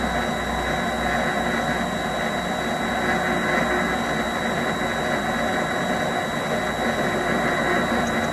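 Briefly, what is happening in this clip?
MX-210V mini lathe running at a steady speed, its spindle turning a rubber workpiece in the three-jaw chuck: an even machine whir with a thin, steady high whine over it.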